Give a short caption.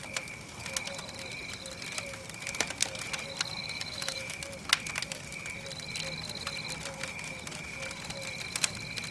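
Wood fire crackling with irregular sharp pops, over a looped night-forest chorus.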